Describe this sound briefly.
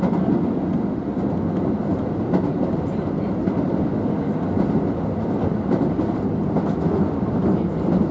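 Keisei Oshiage Line train running at speed, heard from inside the car: a steady rumble of wheels on rail with a few sharp clicks.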